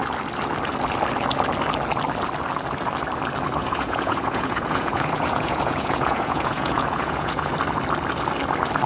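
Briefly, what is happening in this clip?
Pot of green beans, potatoes and ham hock boiling in its broth: steady bubbling with many small pops.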